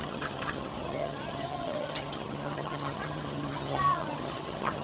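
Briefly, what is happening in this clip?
A fully involved school bus fire being hosed down, over the steady hum of fire engines pumping water. Sharp pops and cracks come from the fire every so often, and distant voices call out now and then.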